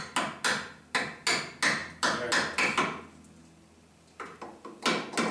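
Light hammer taps driving a brake-hose spring clip into place at a C3 Corvette's front brake: a run of about ten sharp taps, a pause of about a second, then a second, quicker run of taps.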